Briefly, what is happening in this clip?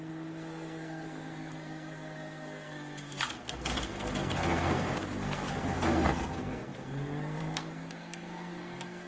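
Electric centrifugal juicer running as carrots are pushed through it, the motor's hum dipping in pitch under each push and recovering.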